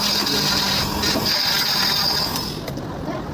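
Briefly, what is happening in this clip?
Electric cast saw running against a plaster cast, cutting through it.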